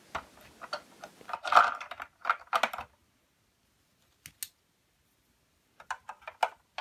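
Small plastic toy figures tapping and clicking against a Fisher-Price toy SUV's plastic seats and doors as they are set in place. The light clicks are scattered, with a quiet gap in the middle broken by a couple of clicks.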